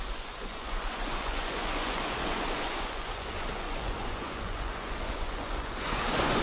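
Sea waves breaking and washing up on a beach, with wind rumbling on the microphone; a louder wave breaks near the end.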